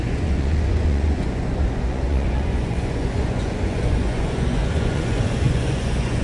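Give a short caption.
Street traffic: cars and buses running past, a steady low rumble.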